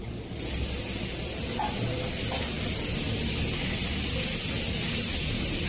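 Chopped leeks sizzling in hot oil in a metal wok as they are tipped in and stirred with a metal spoon. The sizzle starts about half a second in, with a couple of light clicks of the spoon against the pan.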